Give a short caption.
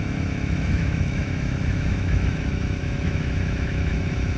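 Motorcycle engine running steadily at cruising speed, heard from the rider's own bike, with wind rushing over the microphone.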